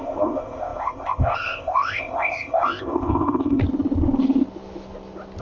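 Guinea pig wheeking: a quick run of about six short squeals, each rising in pitch, followed by a lower, steadier call lasting a second or so, with soft thumps of movement on the fleece blanket.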